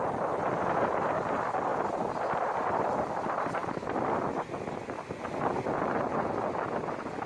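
Steady ocean surf washing onto the beach, mixed with wind buffeting the microphone.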